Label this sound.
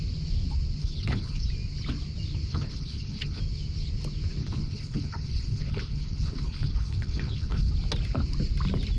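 wind and waves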